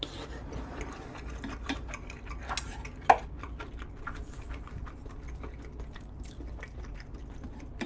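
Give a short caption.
Eating at a table: scattered quiet clicks and taps of metal chopsticks against bowls and dishes.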